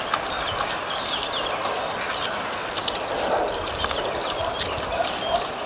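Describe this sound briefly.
Sow grunting rhythmically as her piglets suckle.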